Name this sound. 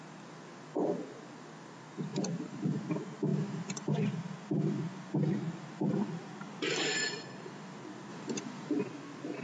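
computer mouse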